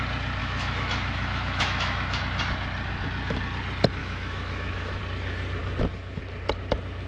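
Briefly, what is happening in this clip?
An engine idling steadily with a low hum. A few sharp metal knocks from steel pen gates being moved.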